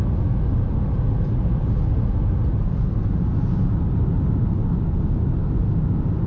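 Car driving: a steady low rumble of engine and road noise.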